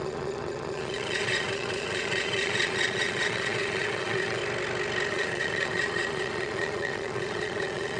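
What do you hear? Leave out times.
Hegner Multicut 2S scroll saw running, its blade cutting a thin wooden piece with a steady hum and rasp.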